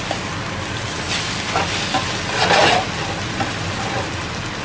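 Eggs frying in a nonstick pan, sizzling while a plastic spatula scrapes and turns them. There is one louder scrape a little past halfway.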